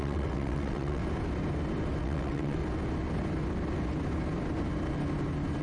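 Quest Kodiak's Pratt & Whitney PT6A turboprop engine and propeller running steadily in flight: an even drone with a faint low hum.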